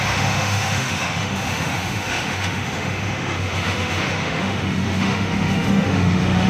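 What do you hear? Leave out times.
Oxy-fuel gas-welding torch hissing steadily as its flame heats exhaust pipe and filler rod, over a low steady hum.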